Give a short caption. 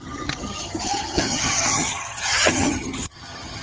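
Wind rumbling on a handheld phone microphone over the distant whine and tyre hiss of two electric motocross bikes, a Milandr and an ALTA Redshift EXR, riding the dirt track.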